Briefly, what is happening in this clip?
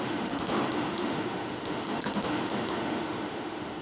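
Computer keyboard and mouse clicks.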